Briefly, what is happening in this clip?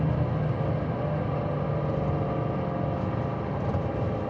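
Caterpillar C9 ACERT diesel engine of a Neoplan AN459 articulated transit bus, heard from on board.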